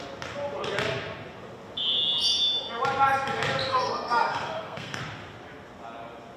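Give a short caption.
Volleyball rally in a reverberant gymnasium.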